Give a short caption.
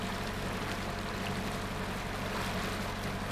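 A motor boat's engine running steadily under way, with propeller wash churning and splashing in the wake.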